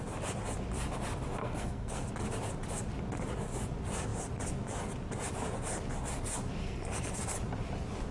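Paintbrush scrubbing oil paint onto a stretched canvas in a run of quick, short strokes: soft, faint swishes and scratches, many per second at times.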